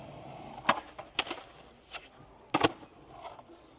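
Skateboard wheels rolling on concrete, with several sharp clacks of the wooden deck hitting the ground. The loudest clack comes near the three-second mark.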